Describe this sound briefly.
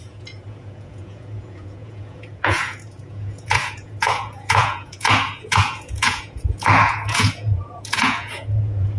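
Chef's knife chopping bird's eye chillies on a wooden cutting board.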